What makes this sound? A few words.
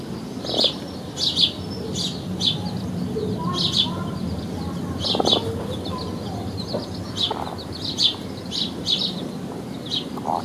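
chicken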